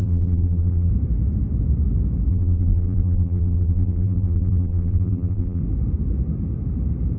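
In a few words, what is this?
airliner cabin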